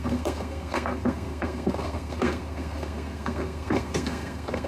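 Scattered light clicks and taps of hands handling an unpowered inkjet printer's plastic case and reaching for its power plug, with one sharper knock about two and a half seconds in. The printer stays silent because it is not plugged in far enough.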